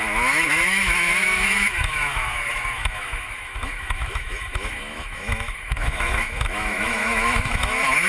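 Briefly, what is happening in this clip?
Motocross dirt bike engine ridden hard on a track, its pitch climbing as it accelerates and dropping at each gear change or throttle-off, over and over. Wind buffets the helmet-mounted microphone throughout.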